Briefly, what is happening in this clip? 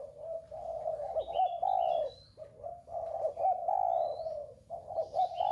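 Spotted doves cooing in the 'thúc' rousing style, one low coo phrase after another with only short breaks between them. Faint high chirps come through now and then.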